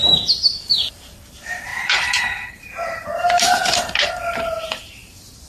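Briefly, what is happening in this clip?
Scissors snipping thin aluminium drink-can sheet, a string of sharp crunchy clicks.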